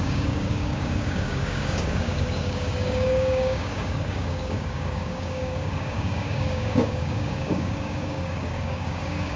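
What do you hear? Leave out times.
Volvo crawler excavator's diesel engine running steadily as the machine swings and moves its bucket.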